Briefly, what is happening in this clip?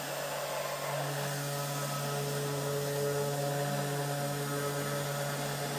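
Homemade CNC router engraving a sign: the spindle runs with a steady hum while the axis motors whine up and down in pitch as the cutter moves from stroke to stroke.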